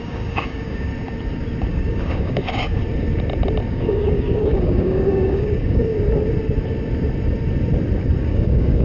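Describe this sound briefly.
Segway personal transporter rolling along a paved path.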